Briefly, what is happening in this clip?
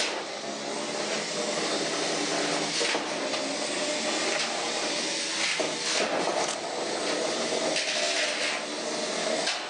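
Antweight combat robots fighting: small electric drive motors whine while the robots ram, scrape and clatter against each other and the clear plastic arena walls, with frequent sharp knocks.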